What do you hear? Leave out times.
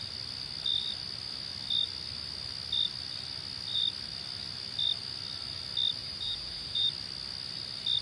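Night insect chorus.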